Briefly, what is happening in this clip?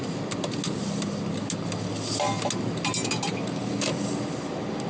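Engine and road noise inside a moving car, a steady low hum whose pitch shifts a little with speed.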